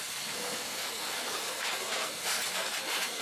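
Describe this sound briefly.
High-velocity canister pet dryer blowing a steady rush of air through a standard poodle's coat.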